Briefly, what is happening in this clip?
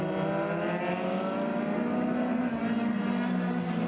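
Focus midget race cars with Ford Focus four-cylinder engines lapping a speedway under race speed. The engine note climbs and falls again and again as the cars circle the track, loudest as they pass close by.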